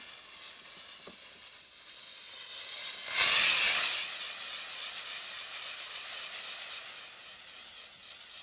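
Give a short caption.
Chinese lantern firework novelty hanging on a string, hissing as it sprays sparks.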